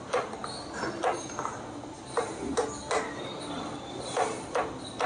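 Thermostat knob of a Glen HA 7020 fan heater being turned by hand, giving about nine sharp plastic clicks at uneven intervals.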